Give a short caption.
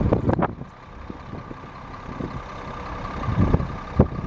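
Cummins 10.8 L straight-six diesel of a 1995 Ford LT9000 mixer truck running.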